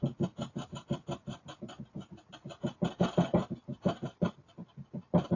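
A wide flat paintbrush tapped rapidly against a canvas, about seven dull taps a second, thinning out and pausing briefly near the end.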